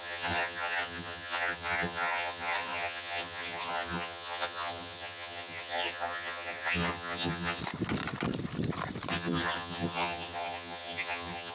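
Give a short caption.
A dog eating pieces of raw yellowtail off a wooden cutting board: irregular wet chewing, jaw smacks and clicks.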